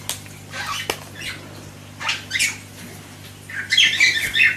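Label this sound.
cockatiel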